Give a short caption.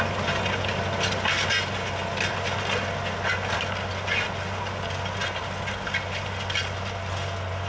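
Farm tractor's diesel engine running steadily under load while pulling a disc harrow through dry soil, growing gradually fainter.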